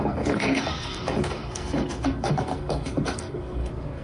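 Light, irregular clicks and taps of small plastic items being handled at a bathroom sink, a toothbrush holder and cap and a plastic water bottle. A cluster of clicks in the first second, then scattered single taps.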